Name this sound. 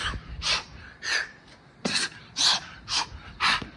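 breathing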